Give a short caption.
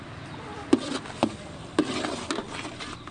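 Metal ladle stirring in a large aluminium cooking pot, scraping and knocking against its sides with short ringing clanks.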